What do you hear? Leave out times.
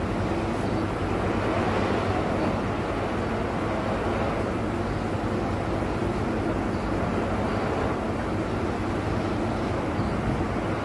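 Steady drone of a large engine running, an even low hum that holds without change.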